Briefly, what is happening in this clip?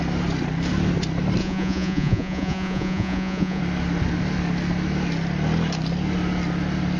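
Small motorcycle engine running steadily under way, heard from the rider's seat.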